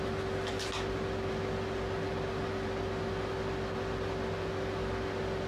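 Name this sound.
hum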